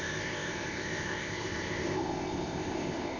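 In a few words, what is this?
quad bike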